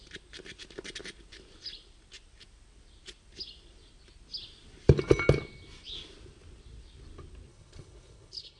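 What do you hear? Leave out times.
Metal clinks and knocks from a tractor's oil-centrifuge rotor being handled and worked with a wrench.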